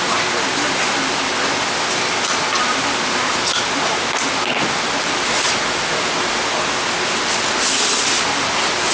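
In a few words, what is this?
cloth bag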